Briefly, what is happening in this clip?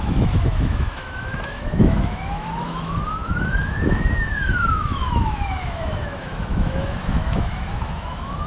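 A siren wailing.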